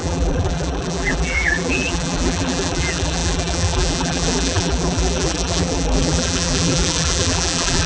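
Outdoor field ambience: a steady hiss of wind-like noise with a few short bird chirps about a second in and again a little later, and one sharp click near the end.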